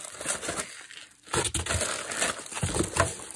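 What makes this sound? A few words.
packing peanuts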